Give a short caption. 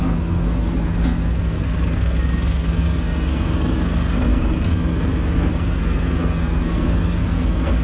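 Excavator's diesel engine running steadily under digging load, heard from inside the cab, with scattered knocks and scrapes as the bucket cuts into soft dirt.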